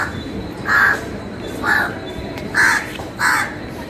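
A crow cawing over and over, six short caws about a second apart.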